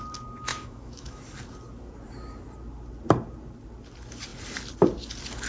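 Two sharp knocks, about a second and a half apart, from the assembled GM TH400 gear train as the front planet is lifted and let down by hand against the rear planet to check the travel between them. The play is still loose enough to take more shims.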